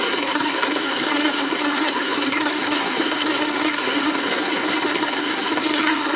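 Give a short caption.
Small motor of a vintage 1990 Barbie toy washing machine running steadily, turning the drum with the clothes in it: a constant mechanical hum with a strong low tone.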